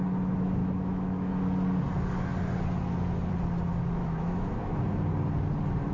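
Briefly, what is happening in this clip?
Lamborghini Gallardo LP560-4's V10 running through an Armytrix valved exhaust with the valves open, heard from inside the cabin while driving.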